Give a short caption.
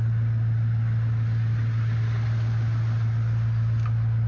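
Vehicle engine idling: a loud, steady low drone that holds one pitch, with a pulsing rumble beneath it.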